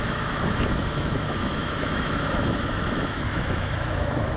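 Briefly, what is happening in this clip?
Steady wind rush on the microphone of a moving motorcycle, with the low drone of the Suzuki Gixxer SF's engine running underneath at a constant cruising speed.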